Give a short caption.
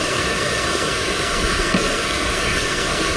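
Steady rushing of a stream.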